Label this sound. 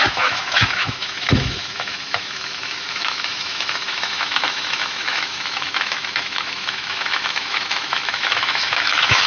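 stirring pot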